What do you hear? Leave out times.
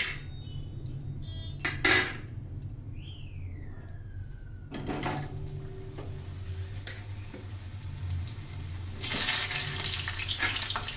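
Peeled potatoes frying in hot oil in an aluminium kadai: a couple of sharp knocks of the pan.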